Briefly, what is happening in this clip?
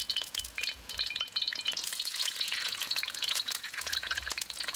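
An egg sizzling and frying in hot oil in a carbon steel wok, with a metal ladle scraping and clicking against the pan as the egg is stirred and scrambled.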